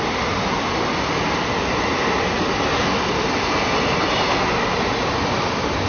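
Container flatcars of a long freight train rolling past at speed: steady, continuous wheel-on-rail noise.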